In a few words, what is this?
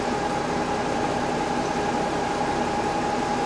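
machinery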